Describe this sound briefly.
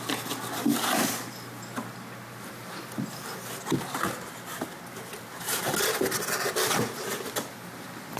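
Cats pawing and scrambling at a cardboard pet carrier: irregular scratches, taps and thumps of paws and bodies on the cardboard.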